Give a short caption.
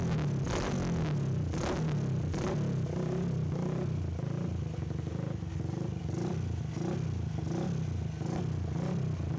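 Honda GL motorcycle's single-cylinder four-stroke engine running loud through a Kawahara aftermarket racing muffler.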